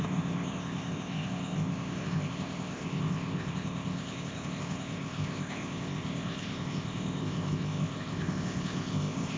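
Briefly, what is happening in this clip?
Medical plane's engines running on the ground, with a high whine that rises slowly in pitch.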